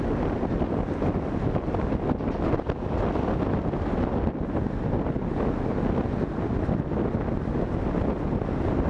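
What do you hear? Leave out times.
Steady wind rushing over a vehicle-mounted GoPro's microphone at road speed, mixed with the rumble of tyres and traffic.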